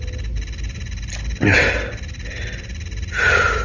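A man breathing hard against the burn of a Carolina Reaper–seasoned chip: a loud breath about one and a half seconds in, then a hissing breath near the end.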